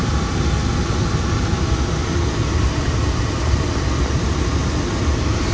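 Cab interior of a 2023 Ford Ranger Tremor with its 2.3-litre EcoBoost four-cylinder engine running, heard as a steady low rumble.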